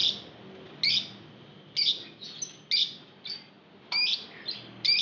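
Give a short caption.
A group of Fischer's lovebirds calling in a cage.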